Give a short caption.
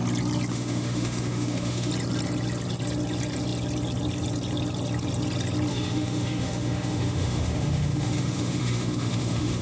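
Aquarium filter running in a fish tub: water steadily pouring and trickling back into the tank over a steady low electric hum from the pump motor.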